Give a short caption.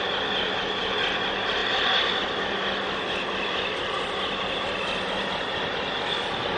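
Steady engine drone with a rushing hiss over a low hum, from the big container ship and its assisting tugboats working close by.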